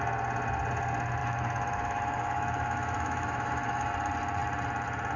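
Wood lathe's motor running steadily at about 778 RPM, spinning a bowl blank with no tool on the wood; an even hum.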